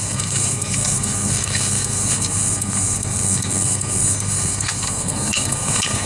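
A steady low hum throughout. From about four and a half seconds in come several sharp, irregular clicks as hands work the chicken wire on the coop's frame.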